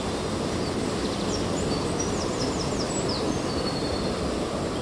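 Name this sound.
songbird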